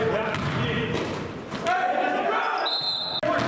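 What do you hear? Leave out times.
Basketball bouncing on a hardwood gym floor during play, under continuous voices echoing in a large hall.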